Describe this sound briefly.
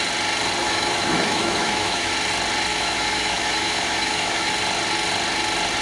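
Mechanical vacuum pump running steadily with an even hum and hiss, pulling the distillation system down to about 1 mbar.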